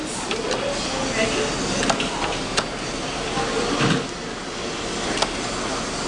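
Indistinct background voices over steady room noise with a low hum, and a few light clicks scattered through.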